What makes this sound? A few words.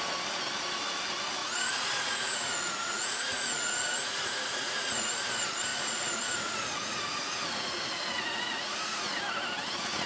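chainsaw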